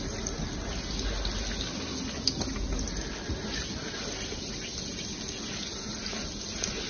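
Butter melting in hot olive oil in a stainless steel frying pan, faintly sizzling and bubbling, with a few light clicks of a knife against the pan.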